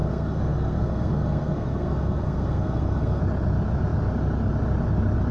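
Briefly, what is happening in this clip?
Steady engine and road rumble heard from inside a moving vehicle.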